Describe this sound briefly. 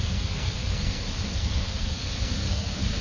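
Waterfall rushing: a loud, steady roar of falling water with a heavy low rumble.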